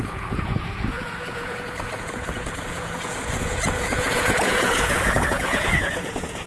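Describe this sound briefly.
Wind buffeting the camera microphone, with a faint whine from the Proboat Blackjack 42 RC boat's brushless motor drifting in pitch as it runs out on the water.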